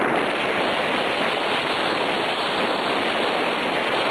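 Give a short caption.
Loud steady rushing noise of wind buffeting the microphone and the rig rolling along the path as two harnessed sled dogs pull it at speed.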